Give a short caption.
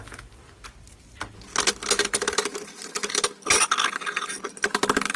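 Hands kneading and squishing a thick, fluffy slime, a dense run of sticky crackles and squelches.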